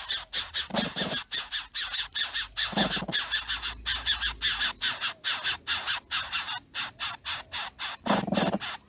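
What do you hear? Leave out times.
Greater coucal nestling begging.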